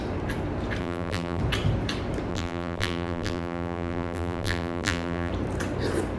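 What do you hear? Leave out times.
Close-miked eating of sauce-coated clam meat: wet chewing and slurping with many short, sharp clicks and smacks.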